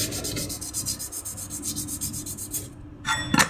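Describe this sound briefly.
A Honda scooter's rear CVT pulley assembly being twisted and rubbed by hand against its metal parts, making a rasping metal scrape that comes and goes in stretches.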